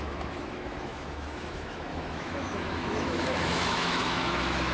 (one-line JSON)
{"title": "via S. Maria, Parabiago, traffico in via S. Maria", "date": "2007-09-15 16:16:00", "description": "traffico in via S. Maria (settembre 2007)", "latitude": "45.56", "longitude": "8.95", "altitude": "182", "timezone": "Europe/Rome"}